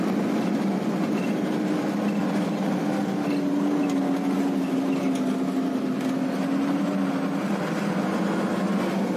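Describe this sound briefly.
Truck engine running steadily on the move.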